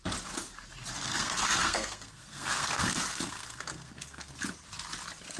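Live crabs being stirred and picked through in a stainless-steel sink, their hard shells clattering and scraping against each other and the metal, with scattered clicks. The scraping swells loudest twice, about one and a half seconds in and again about three seconds in.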